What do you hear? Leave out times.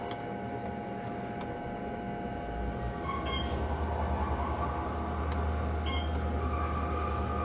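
Otis geared traction elevator running during a ride, heard inside the car: a steady machine hum and whine.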